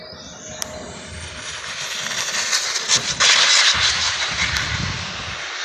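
Electric RC car on a high-speed run: a rushing sound rises over the first couple of seconds, is loudest about three and a half seconds in as the car passes, then eases off a little.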